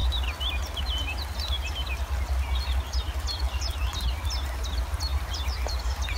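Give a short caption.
Small songbirds chirping and singing in repeated bursts of short, quick notes, over a steady low rumble.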